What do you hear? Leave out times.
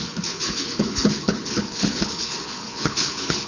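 Hands pressing and patting oiled roti canai dough flat on the back of an upturned stainless-steel tray, making a quick, irregular run of knocks and taps as the tray is worked.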